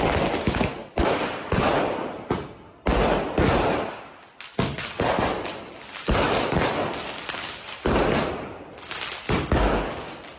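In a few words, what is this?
fireworks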